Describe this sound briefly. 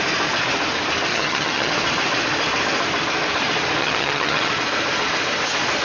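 Chain lift of a spinning wild mouse steel roller coaster hauling the car up the lift hill: the lift chain rattles steadily under the car.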